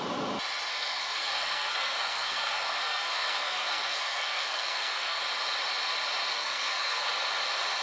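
Benchtop solder fume extractor fan running: a steady airy hiss, its low rumble dropping away under half a second in.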